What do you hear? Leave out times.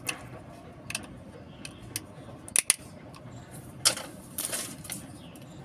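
Small screwdriver working the screws of a plastic three-pin plug top to open it: irregular clicks, scrapes and light metallic clinks as the plug and its parts are handled, with a few sharper knocks.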